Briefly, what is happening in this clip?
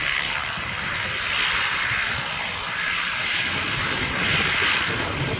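Beechcraft B200 Super King Air's two Pratt & Whitney PT6A turboprop engines running: a steady rush with a high hiss that swells and eases several times.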